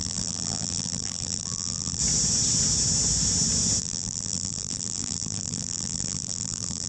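Steady high-pitched insect chorus of forest ambience over a low steady rumble, with a couple of faint short rising chirps, one about one and a half seconds in and one at the end.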